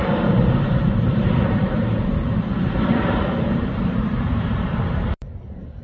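Four-engine C-130 Hercules turboprop transport passing low overhead: a loud, steady propeller drone. About five seconds in it cuts off abruptly and a quieter, distant jet rumble follows.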